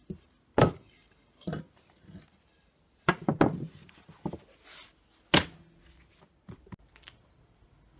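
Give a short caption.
Knocks and thunks of a long thin wooden rolling pin and a sheet of rolled-out dough being handled on a large wooden board.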